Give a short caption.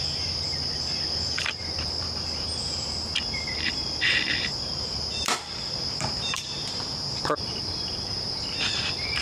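Compound bows being shot, each release a sharp snap.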